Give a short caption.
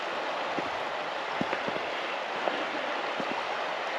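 Steady rush of running creek water.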